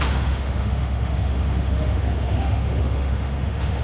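A steady low rumble, with a sharp knock a fraction of a second in and a short rustle near the end.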